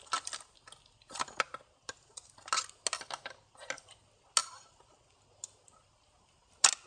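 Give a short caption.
Screwdriver prying the plastic retaining tabs of the fuel injector wiring loom rail free from the intake manifold: a string of irregular sharp clicks and snaps with light tool-on-plastic clattering.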